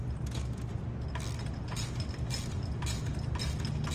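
Light metal clicks, irregular at about two a second, as a Phillips screwdriver and a socket wrench tighten a screw and lock nut on a metal brace.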